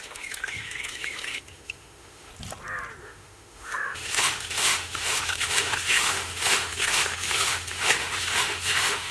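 Small river fish being rinsed by hand in a pot of water: splashing and trickling, then after a quieter moment a run of quick, even rubbing strokes, about three a second, over a low steady hum.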